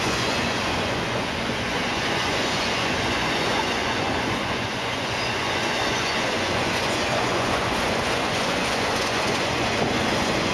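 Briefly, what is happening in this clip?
Loaded autorack freight cars rolling past at close range: a steady rumble and rattle of steel wheels on rail.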